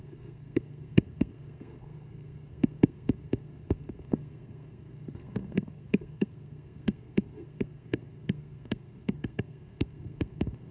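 Apple Pencil tip tapping and clicking on an iPad's glass screen during handwriting: irregular sharp clicks, several a second in clusters, over a faint steady low hum.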